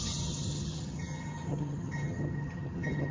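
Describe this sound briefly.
CSX diesel-electric freight locomotives moving slowly past.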